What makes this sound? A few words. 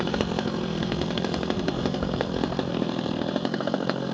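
RC car engine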